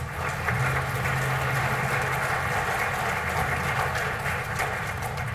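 Audience applauding: a dense patter of clapping that swells about half a second in and tapers off near the end.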